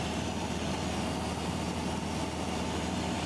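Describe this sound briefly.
Cessna 172's piston engine and propeller running steadily in flight, heard inside the cabin.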